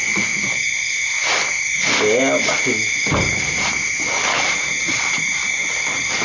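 Steady, high-pitched chorus of night insects, with a few soft knocks and rustles as bedding is handled, the strongest knock about halfway through.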